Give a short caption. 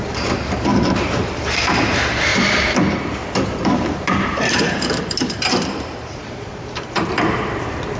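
Hand tool clinking and scraping on a steel tie rod adjuster sleeve as it is turned to set the front wheel's toe, in irregular clicks and short scrapes.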